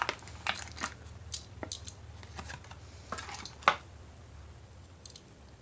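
Clear plastic blister packaging crinkling and clicking as a small diecast car is worked out of its pre-cut package by hand, with one sharper snap about four seconds in.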